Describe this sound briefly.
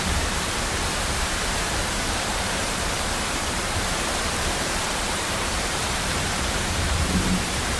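Thunderstorm.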